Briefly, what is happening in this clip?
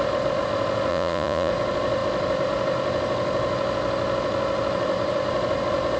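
Steady mechanical hum that holds one pitch and level throughout, with a faint high whine above it.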